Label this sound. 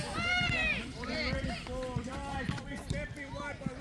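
soccer ball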